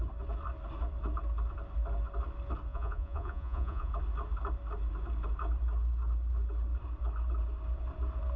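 Wind buffeting the microphone of a camera mounted on a Nacra Infusion F18 catamaran, over the rush and splash of water along the hulls as the boat sails fast, with a faint steady hum that grows near the end.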